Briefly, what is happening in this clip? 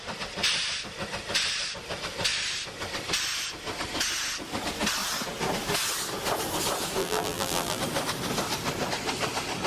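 Unrebuilt Bulleid Battle of Britain class 4-6-2 steam locomotive working a train, its three-cylinder exhaust beating in a steady rhythm. Each beat comes with a burst of steam hissing from the open cylinder drain cocks.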